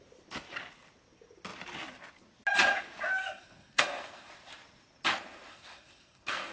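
A hoe scraping and slapping through a pile of wet concrete mix, six strokes a little over a second apart. Near the middle a bird gives a short two-note call.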